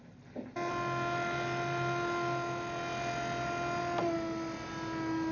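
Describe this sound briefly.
Electric lift truck's motor running with a steady whine.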